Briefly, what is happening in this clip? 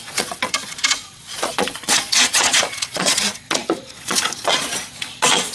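Hand saw cutting through green bamboo poles in steady back-and-forth strokes, pausing briefly a few times.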